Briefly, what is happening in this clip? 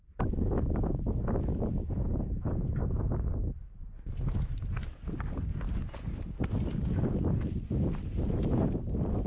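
Hiker's footsteps on sandstone and loose gravel, a steady run of crunching, knocking steps.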